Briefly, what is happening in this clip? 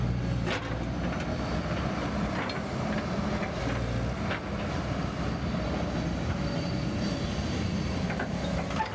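Kobelco K905LC-II excavator's Mitsubishi four-cylinder diesel engine running while the boom and bucket are worked, its note swelling and easing several times, with scattered clanks and knocks from the machine.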